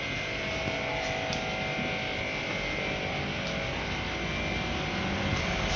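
Steady electrical hum over the low background noise of a small room.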